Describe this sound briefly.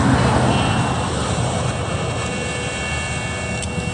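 A road vehicle passing by.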